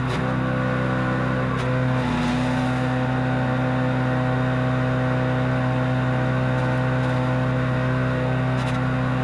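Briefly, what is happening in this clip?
Harbor Freight Predator wood chipper's gas engine running steadily at speed while branches are fed through, with brief crackling bursts of wood being chipped.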